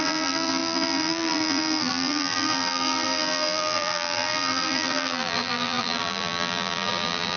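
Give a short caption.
Walkera Furious 320 quadcopter's motors and propellers whining steadily as it descends in return-home mode.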